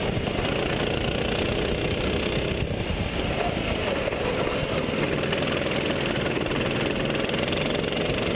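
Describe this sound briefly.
Sodikart RT8 rental kart's four-stroke engine running hard on track, close to the microphone. Its revs rise and fall as the driver accelerates out of corners and lifts into them.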